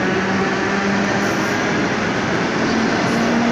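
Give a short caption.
Suburban electric multiple unit (elektrichka) pulling out and passing close by as it accelerates.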